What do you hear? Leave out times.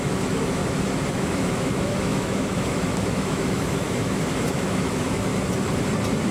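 Steady cabin noise inside a Boeing 777-300ER during pushback: air-conditioning hiss with a constant low hum from the aircraft's systems.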